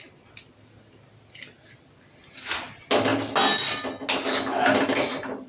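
A metal spoon scraping and clinking against a steel karahi. The clatter starts about halfway through and lasts about three seconds.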